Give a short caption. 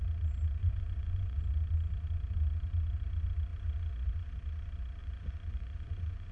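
A car driving, heard as a steady low road rumble with tyre noise.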